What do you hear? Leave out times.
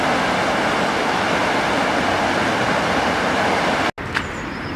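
A hand pruning saw cutting through a tree branch in quick back-and-forth strokes.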